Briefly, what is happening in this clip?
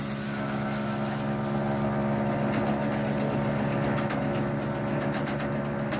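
Agrinova Zakandra drum wood chipper, driven by an 18 hp Briggs & Stratton engine, running at full speed and shredding pine branches and needles.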